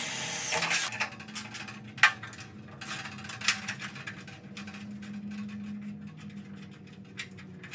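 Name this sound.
drill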